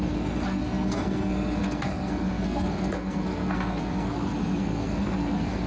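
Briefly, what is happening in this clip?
Rear-loading garbage truck running its hydraulic packer: a steady engine hum with a fainter whine, and thuds and clatters as trash goes into the hopper.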